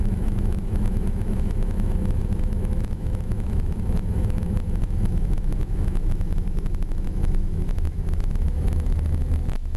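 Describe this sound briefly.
Steady, loud engine and road rumble heard from inside a moving Gillig transit bus, with a faint steady whine over it.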